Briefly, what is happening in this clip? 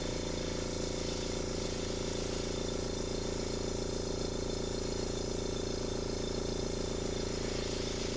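An airbrush spraying black acrylic paint, driven by its small air compressor.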